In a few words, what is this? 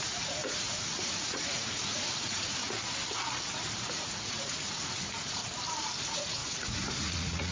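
frying food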